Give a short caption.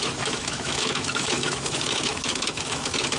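Dog cart rolling along a paved trail behind two trotting dogs.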